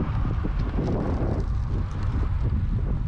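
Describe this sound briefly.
Wind rushing over a bike-mounted camera microphone at riding speed, mixed with road-bike tyres on asphalt.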